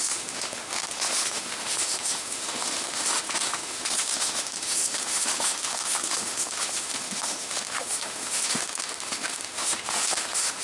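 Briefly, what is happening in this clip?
Newspaper crinkling and rustling under the paws of young rough collie puppies as they crawl about and feed, with many small clicks and crackles throughout.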